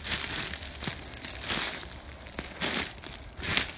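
Dry fallen leaves crunching and rustling in several uneven bursts.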